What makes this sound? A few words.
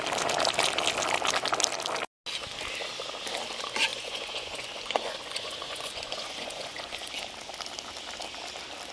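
boiling pot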